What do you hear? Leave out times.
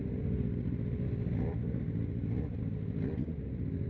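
Motorcycle engine running steadily at low speed, heard from on the bike, as it filters slowly through traffic.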